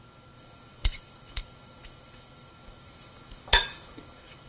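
A few light clinks of metal spoons while mushroom-and-egg filling is spooned into phyllo cups, the loudest nearly three and a half seconds in.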